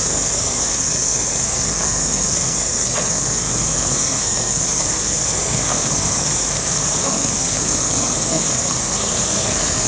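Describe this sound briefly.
A 50-tonne mobile crane truck's diesel engine running as the truck moves slowly up a dirt track, under a steady high-pitched hiss.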